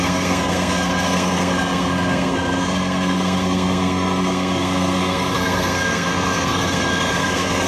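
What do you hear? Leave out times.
Large wheel loader's diesel engine running steadily under load as the machine works through deep mud, with a steady high whine over the engine note.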